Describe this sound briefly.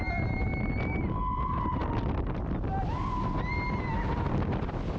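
Rushing wind on the microphone of a water coaster boat, with riders' long yells rising over it.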